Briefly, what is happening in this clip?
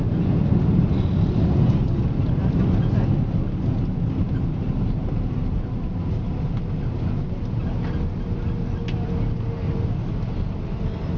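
Cabin noise of a Boeing 777-200 rolling out on the runway after touchdown with its spoilers up: a loud low rumble of wheels and engines that slowly fades as the airliner decelerates.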